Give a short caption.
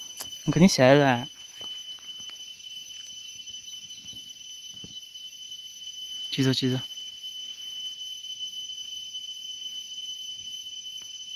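A steady high-pitched whine at two pitches runs throughout. Three short voice sounds break it.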